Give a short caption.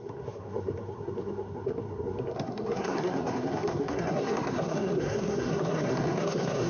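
Bench drill press running a 9 mm twist bit into a soft, non-hardened steel ball bearing held in lubricated pliers: a steady motor hum with a harsh metal-cutting grind.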